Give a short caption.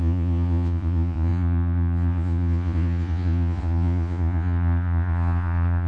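Inline-four sportbike engine pulling away and accelerating.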